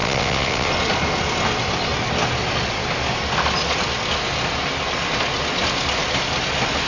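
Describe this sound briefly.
Diesel locomotive T411 passing with its train of vintage coaches.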